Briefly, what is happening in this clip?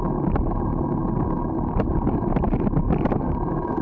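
Bicycle ride heard from a camera on the bike.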